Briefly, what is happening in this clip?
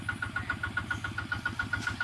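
Single-cylinder diesel engine of a two-wheel walking tractor chugging with a steady, even beat.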